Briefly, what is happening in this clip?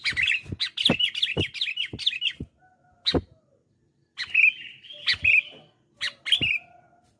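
Sooty-headed bulbul (kutilang) giving noisy bursts of quick, chattering calls.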